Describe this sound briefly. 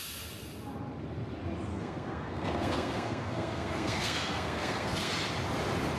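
London Underground tube train running.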